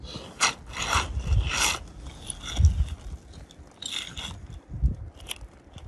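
Crunching steps in snow and the rustle and scrape of nylon tent fabric and poles as a small dome tent is pulled up over its poles, in irregular bursts with a few sharp clicks.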